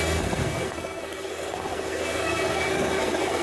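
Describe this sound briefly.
John Deere 1025R compact tractor's three-cylinder diesel engine running while the tractor clears snow with its front loader.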